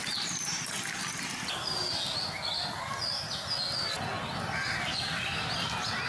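Small birds chirping over and over in the background, with a few soft wet squishes and clicks near the start as a hand mixes marinated chicken pieces in a steel bowl.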